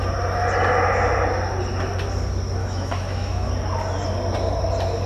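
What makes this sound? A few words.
howler monkey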